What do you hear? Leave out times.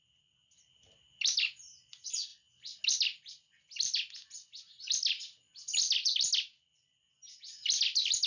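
Bar-winged prinia (ciblek) singing.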